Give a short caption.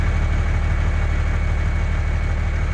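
Steady truck engine idling sound laid over the toy truck, a low even rumble with a faint high whine.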